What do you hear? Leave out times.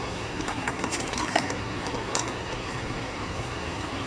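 Plastic balls clicking and rattling in a plastic cat ball-track toy as a kitten bats at them.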